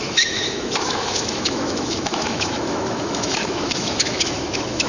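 Tennis stadium crowd applauding: scattered hand claps over a steady crowd hubbub, starting about a second in.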